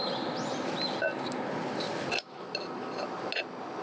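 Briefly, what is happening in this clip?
A knife slicing and chopping garlic on a stainless steel frying pan.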